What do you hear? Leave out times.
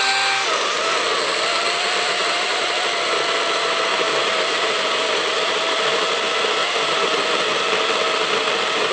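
Echo DCS-5000 56V battery chainsaw cutting through a log, a steady electric motor whine under the chain noise.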